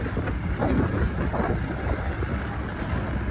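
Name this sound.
wind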